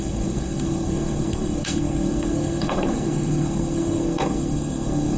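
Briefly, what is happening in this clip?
Scattered sharp clicks and taps as the motherboard and its AM3+ CPU socket are handled by hand, about five in all.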